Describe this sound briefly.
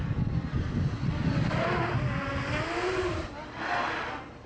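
Quadcopter's Avroto 770kv brushless motors and propellers whining on a 4S pack, the pitch rising and falling in repeated throttle surges with quieter stretches between.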